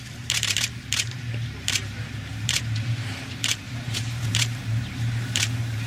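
Camera shutters firing in short bursts, one a rapid run of clicks, over a steady low hum.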